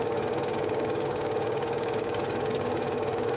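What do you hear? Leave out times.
Cine film projector running with a steady mechanical whirr and hum.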